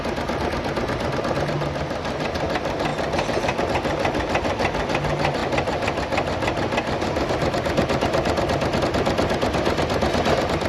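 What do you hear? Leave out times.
Brother 700E domestic embroidery machine stitching out lettering.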